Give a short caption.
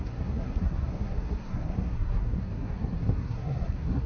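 Loud, steady rush of wind and road noise from riding on a moving vehicle, heaviest in the deep low end.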